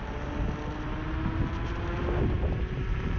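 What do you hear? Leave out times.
Scooter's motor whining while riding, its pitch rising slowly as it gathers speed, over a steady rush of wind on the microphone.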